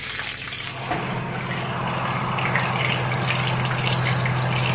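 Fan oven running with a steady low hum that comes in about a second in, over the fine crackle of fat sizzling in the pan around a roasting pheasant.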